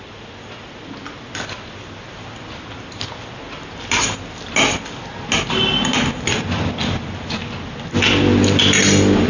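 Forks clinking and scraping on steel plates in scattered strikes as two people eat noodles quickly. A low steady hum comes in about seven and a half seconds in.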